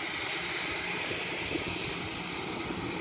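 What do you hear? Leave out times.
Boeing 737 jet engines at taxi power.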